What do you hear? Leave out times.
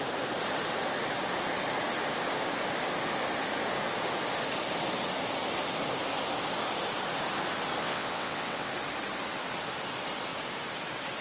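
Heavy rain falling steadily on a corrugated roof, with rainwater gushing out of a plastic drain pipe.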